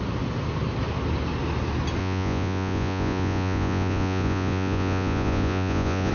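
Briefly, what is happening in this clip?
Diesel train running at a station platform.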